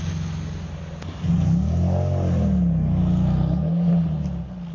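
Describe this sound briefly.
Nissan 350Z's V6 engine and exhaust as the car accelerates past.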